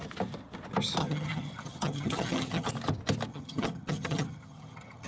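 Plastic pillar trim of a Ford Transit being pried and wrenched off by hand, its clips and panel giving irregular sharp clicks, cracks and knocks. It goes briefly quieter near the end.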